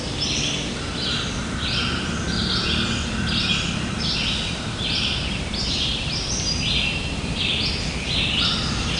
E Cherokee Dr Youngstown, Ohio - Summer Thunder
I'm visiting my parents during the Covid-19 pandemic, sleeping in my childhood bedroom which has a porch off the back that faces Mill Creek Park. I loved listening to thunderstorms as a kid. So when one started, I set up my shotgun Mic and hit record. I believe I also caught the call of a Great Horned Owl and a bird I don't know.
Ohio, United States of America, 11 July 2020